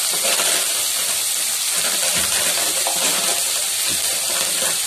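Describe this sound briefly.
Onions, raw green tomatoes and chillies sizzling in hot oil in a non-stick kadai: a steady frying hiss with faint scattered crackles.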